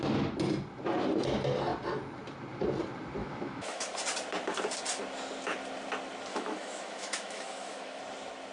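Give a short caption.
Metal clinks and knocks of steel steering-column parts being handled and fitted together, in quick irregular clusters.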